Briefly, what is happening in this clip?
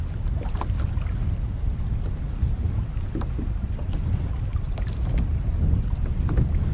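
Wind buffeting the microphone in a low rumble, with choppy sea water lapping and slapping irregularly against a kayak's hull.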